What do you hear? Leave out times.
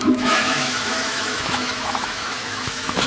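Sensor-operated automatic-flush toilet flushing, water rushing into the bowl.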